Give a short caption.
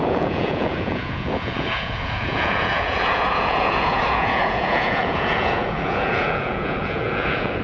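An ATR 72-600 turboprop's engines and propellers drone on the runway with a steady, many-toned hum. This gives way to an Embraer E175 twin-jet taking off.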